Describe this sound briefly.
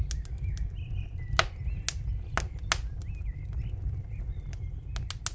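Small birds twittering over a steady low rumble, with frequent sharp clicks scattered through.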